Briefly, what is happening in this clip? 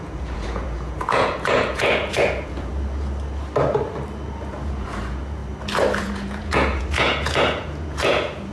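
Kitchen knife cutting an onion and green peppers on a wooden cutting board.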